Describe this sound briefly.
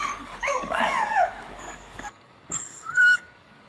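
A dog whining: long, slowly falling whines.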